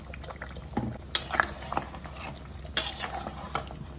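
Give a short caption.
Wooden spatula stirring water into thick mutton masala in a pressure cooker, with liquid sloshing and several sharp knocks of the spatula against the pot.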